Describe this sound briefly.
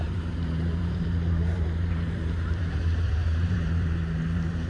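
Steady low drone of an engine or motor running, swelling and easing slightly in loudness, with a light hiss above it.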